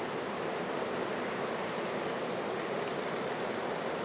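Steady rushing outdoor ambience in a forest, a continuous even hiss with no distinct events, fading in at the start.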